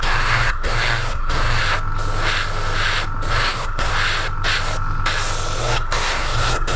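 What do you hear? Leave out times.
Airbrush spraying primer in many short on-off bursts over the steady hum of its air compressor.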